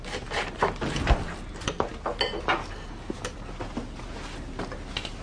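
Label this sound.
dishes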